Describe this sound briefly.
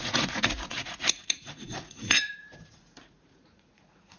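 A cream puff's crisp choux pastry shell being pulled apart by hand.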